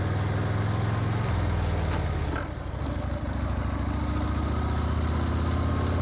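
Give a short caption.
A passenger train passing over a level crossing, heard over a 1930 BSA 770 cc V-twin motorcycle engine idling.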